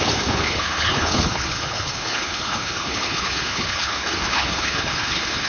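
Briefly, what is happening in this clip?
Motorcycle engine running as the bike is ridden over a rough, stony dirt track, with a steady rush of wind and road noise.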